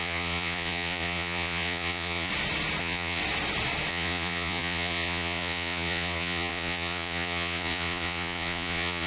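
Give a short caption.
Sawmill band saw and its drive running steadily, a loud continuous mechanical din with a low hum underneath, while a trembesi log slab is fed through it on a hand-wheeled carriage.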